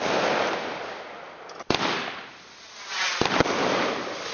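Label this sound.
firework cake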